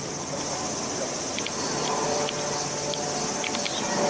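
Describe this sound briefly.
Steady high-pitched chorus of insects, with a few short sharp clicks scattered through it.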